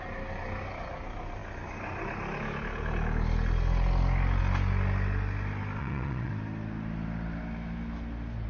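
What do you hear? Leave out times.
Road traffic on a street: cars passing.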